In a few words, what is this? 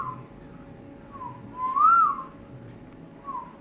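human whistle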